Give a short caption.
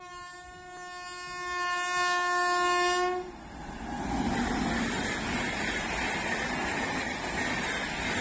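Indian Railways express trains passing a level crossing at speed, coaches and wheels running past with a steady rushing clatter.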